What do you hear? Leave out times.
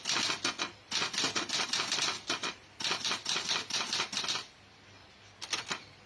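Fast typing on a manual typewriter, with keys striking in rapid runs broken by short pauses.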